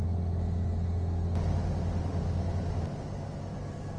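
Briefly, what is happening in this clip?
Cessna 172's piston engine and propeller droning steadily as heard inside the cabin in cruise.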